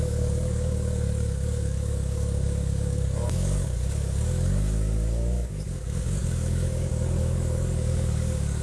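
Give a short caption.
Suzuki GSX650F's inline-four engine heard from on board while riding, with wind rush. It runs steadily between stretches where it rises in pitch as the bike accelerates through the gears.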